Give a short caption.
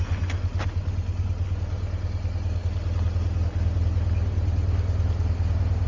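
2005 BMW R1200GS's boxer-twin engine running steadily under way on a gravel road.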